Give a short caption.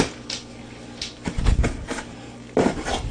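Knife blade slitting packing tape along the seam of a cardboard box, in several scratchy strokes.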